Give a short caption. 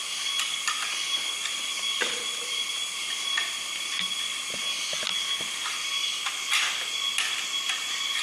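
Scattered light knocks, clicks and scrapes as a wooden board and small tools are handled, over a steady high hiss with a few constant high tones.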